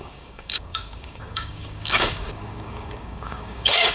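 Scattered small metallic clicks and taps from hands and tools working at a bare engine block's oil pump and timing sprocket, then a brief burst from a DeWalt cordless drill near the end.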